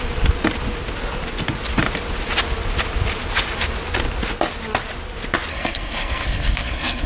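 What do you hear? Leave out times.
Honeybees buzzing as a wooden package of bees is shaken out over an open hive box. Several sharp knocks from the wooden package come through.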